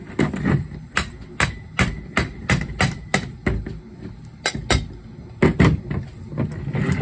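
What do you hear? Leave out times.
Metal clicks and knocks from a Solex 28 PICT-1 carburetor being handled and taken apart by hand on a workbench.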